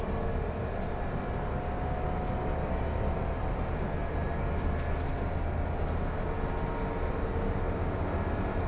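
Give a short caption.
Inside a Mercedes-Benz OC500LE city bus under way.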